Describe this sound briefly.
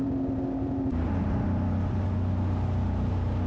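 Jet ski engine running steadily under way.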